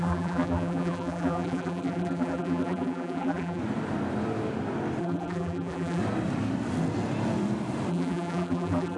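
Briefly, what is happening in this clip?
A pack of BriSCA F1 stock cars racing flat out, their V8 engines running together in a loud, steady blend of engine noise.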